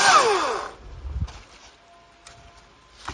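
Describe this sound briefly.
Battery-powered electric chainsaw running with a high motor whine.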